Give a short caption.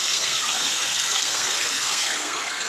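Heavy rain pouring steadily on trees and foliage, an even dense hiss.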